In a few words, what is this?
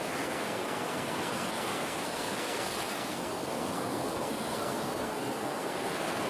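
ocean waves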